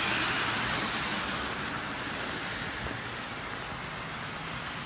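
A car passing on a wet, slushy road: tyre hiss loudest at the start, then slowly fading away.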